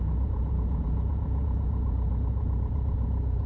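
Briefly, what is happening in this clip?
Cessna 150's four-cylinder Continental O-200 engine and propeller running at low power, a steady, even drone heard from inside the cabin as the plane taxis.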